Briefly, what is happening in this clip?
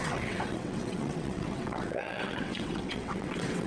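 Pizza cutter wheel rolling through a pizza's crust, a string of crunching crackles and clicks as it is pushed back and forth.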